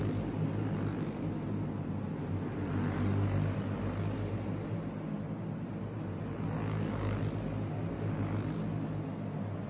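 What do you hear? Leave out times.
Clone-class racing karts' single-cylinder four-stroke engines running at race speed inside a hall. Karts pass the fence one after another.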